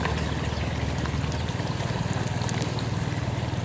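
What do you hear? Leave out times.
A small engine running steadily with a low, even hum that slowly grows louder.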